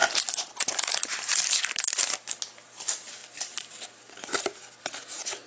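Foil trading-card pack wrapper torn open and crinkled, dense at first, then thinning to scattered rustles and clicks as the cards inside are slid out and flipped through.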